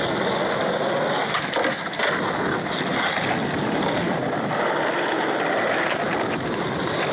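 Skateboard wheels rolling over rough asphalt, a steady grinding rumble with a couple of light knocks from the board.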